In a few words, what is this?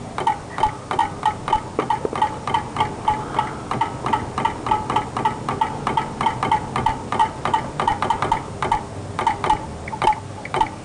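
clicking device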